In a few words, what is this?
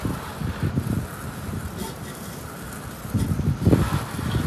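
pressure washer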